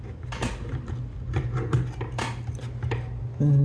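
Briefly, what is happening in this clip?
Small screws and aluminium robot-arm brackets clicking and clinking as a screwdriver works the servo-horn screw and the parts are handled, in scattered separate clicks.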